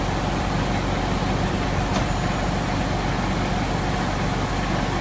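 Heavy vehicle engine running steadily at a constant speed, with a faint click about one and a half seconds in.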